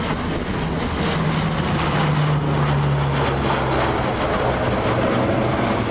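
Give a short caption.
Lockheed C-130H Hercules passing low overhead, the loud sound of its four Allison T56 turboprop engines and propellers.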